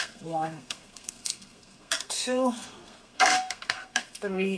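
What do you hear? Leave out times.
Metal kitchen tongs clacking against a white ceramic baking dish while raw chicken thighs are picked up and turned over: many sharp clicks and scrapes, with soft wet handling between them.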